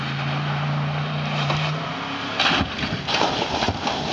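Pickup truck engine running under power as the truck drives through deep mud. A steady engine note for the first couple of seconds gives way to rough, noisy bursts from about two and a half seconds in.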